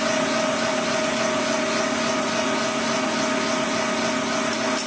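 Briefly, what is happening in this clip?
Kitchen stand mixer's motor running steadily at high speed, its wire whisk beating eggs in a stainless steel bowl.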